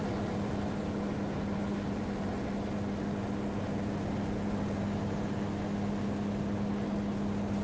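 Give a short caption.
Engine and propeller of an Aeropro Eurofox light aircraft in flight, heard from inside the cabin as a loud, steady drone over rushing air.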